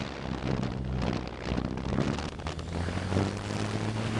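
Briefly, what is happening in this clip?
Electric motor and propeller of a ParkZone T-28 Trojan RC plane, heard from a camera on board in flight.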